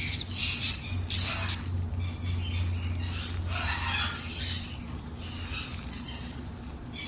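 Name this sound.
parrot chick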